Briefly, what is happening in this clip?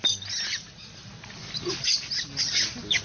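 Macaque monkeys squeaking and screeching in short, high-pitched bursts.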